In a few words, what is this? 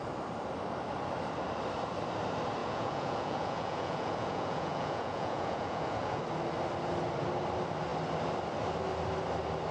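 rumble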